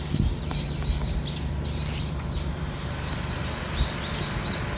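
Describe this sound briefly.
Insects calling in the open countryside.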